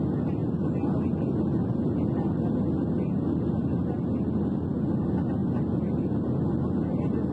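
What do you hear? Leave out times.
Steady cabin noise of a Boeing 737-800 in climb after takeoff, heard from inside the passenger cabin: its CFM56-7B turbofan engines running and air rushing past the fuselage, a constant low drone without change.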